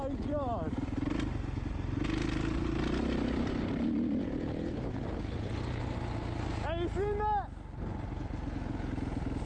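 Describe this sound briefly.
Kawasaki 450 single-cylinder four-stroke dirt bike engine running under a rider off-road, heard over steady wind noise.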